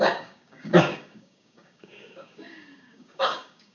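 Puppy barking at a toy ball: three short barks, one at the start, one about a second in and one near the end, with quieter sounds between.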